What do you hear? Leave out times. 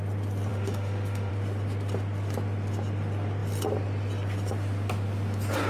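Steady low electrical hum, with scattered soft rustles and small clicks from sheer patterned fabric being pinched and folded by hand.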